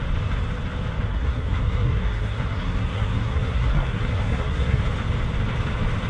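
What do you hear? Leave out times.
Case IH Axial-Flow 9010 combine harvester threshing wheat: its diesel engine and threshing machinery run steadily under load, with a low rumble and a steady whine.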